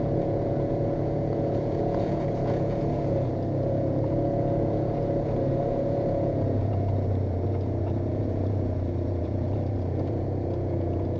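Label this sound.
UTV engine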